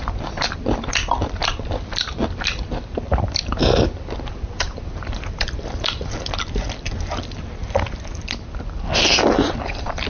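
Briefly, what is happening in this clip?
Close-miked eating by hand: chewing, with many short mouth clicks and smacks and a few longer squelching sounds, as fingers mix rice and curry on a steel plate and lift it to the mouth.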